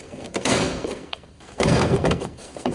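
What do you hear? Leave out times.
Plastic trim tool prying a Chrysler Sebring's door trim panel off the door, its stiff plastic retaining clips popping loose in a series of sharp snaps and knocks.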